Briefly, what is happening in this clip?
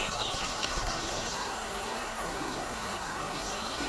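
Many small birds chirping and twittering over a steady ambient hiss, with occasional short low-pitched sounds underneath.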